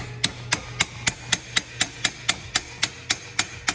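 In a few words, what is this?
hammer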